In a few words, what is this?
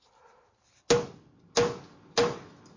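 hammer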